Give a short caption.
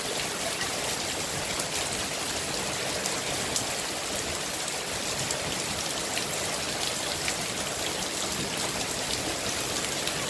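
Heavy rain falling steadily.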